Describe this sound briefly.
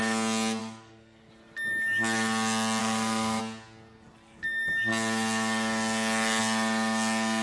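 Carnival Glory's ship horn sounding the muster-drill alarm.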